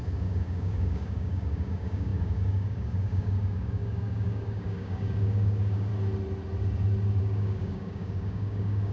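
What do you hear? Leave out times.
Onboard ride noise of an Alstom Citadis light rail train running at speed: a steady rumble of wheels on rails with a constant low hum and faint steady whine, swelling slightly now and then.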